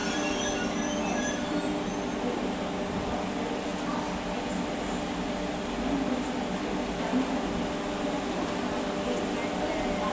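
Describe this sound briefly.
Vande Bharat Express electric multiple unit trainset moving along the platform, its wheels and running gear growing steadily louder.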